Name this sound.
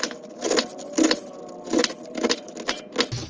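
knife chopping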